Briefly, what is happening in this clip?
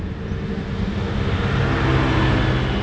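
Road traffic of motorbikes and cars passing close by: a steady low rumble of engines and tyres, with single vehicles swelling up and fading as they go past.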